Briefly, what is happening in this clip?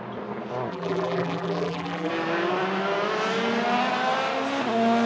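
Volvo S60 Polestar TC1 touring car's turbocharged 1.6-litre four-cylinder engine accelerating hard. The revs climb in rising sweeps, with several sudden drops in pitch as it changes up a gear.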